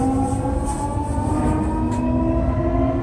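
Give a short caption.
Nankai Airport Line electric train.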